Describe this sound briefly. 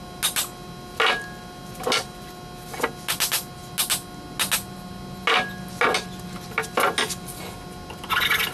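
Sharp wooden knocks at an uneven pace as a mallet drives a wooden handle and wedge into a ball peen hammer head.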